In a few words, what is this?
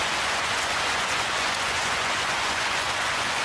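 rain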